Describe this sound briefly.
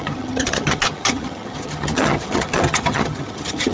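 AC TIG welding arc on aluminum: a steady buzzing hiss with many short breaks where the arc drops out.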